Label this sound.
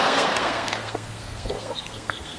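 stream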